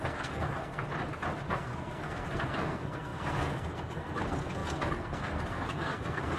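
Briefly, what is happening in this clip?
A 1912 tram rolling slowly over depot track and points: a steady running rumble with frequent clicks and knocks from the wheels on the rail joints and switches.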